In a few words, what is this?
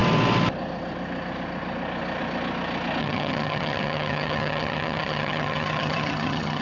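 tractor engine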